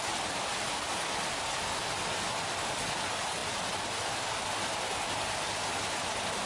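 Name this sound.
rain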